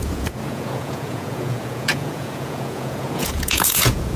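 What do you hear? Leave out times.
Hands kneading and stretching clear orange slime, giving dense crackling clicks and pops.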